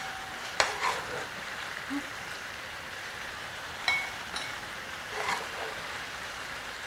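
A spatula clinking and scraping against a glass serving bowl and an electric skillet as food is served: a handful of short clicks, two of them (about the start and about four seconds in) ringing briefly like glass. Under them runs a faint steady sizzle from the skillet.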